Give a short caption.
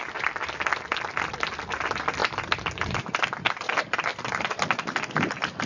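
A large audience of children clapping together in steady, dense applause.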